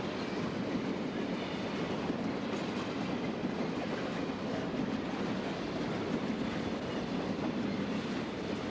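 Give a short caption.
A slow, heavy drag freight of boxcars and covered hoppers rolling past on steel wheels, a steady rumble that does not let up.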